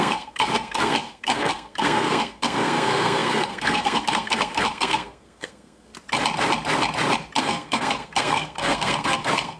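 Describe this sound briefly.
Food processor chopping strawberries: a few knocks and clicks.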